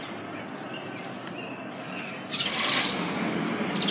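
Outdoor ambience with birds calling, short chirps at first, growing louder and busier about two and a half seconds in.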